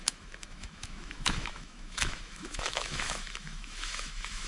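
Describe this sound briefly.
Footsteps and rustling on a forest floor.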